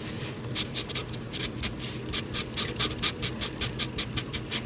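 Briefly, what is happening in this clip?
Black Sharpie permanent marker scratching along the edge of a cardboard cutout in rapid short back-and-forth strokes, with brief pauses.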